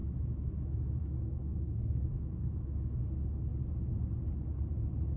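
Steady low rumble of road and engine noise inside the cabin of a car driving at motorway speed.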